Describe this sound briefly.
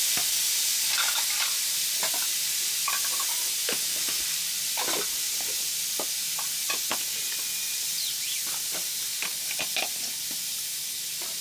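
Food frying in hot oil in a pan.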